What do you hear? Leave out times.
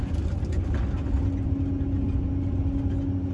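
CAT 320C excavator's six-cylinder diesel engine running steadily under load, with a steady hydraulic pump whine on top, heard from inside the cab as the machine swings and digs.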